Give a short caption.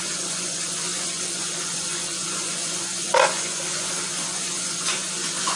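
A spoon knocking against a bowl as a tablespoon of sour cream is knocked off into mashed potatoes: one sharp tap.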